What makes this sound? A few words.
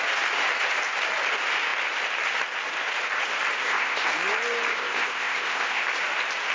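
applause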